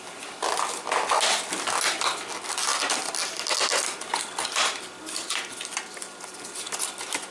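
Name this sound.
packaging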